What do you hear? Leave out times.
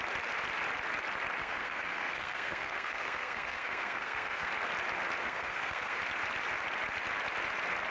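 Theatre audience applauding steadily through a long curtain-call ovation.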